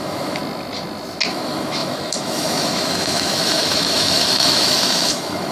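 Vape draw on an AGA-T3 triple-mesh-coil tank on a box mod: sharp clicks of the fire button, then a hiss of air and sizzling coil that swells over about three seconds and stops with another click.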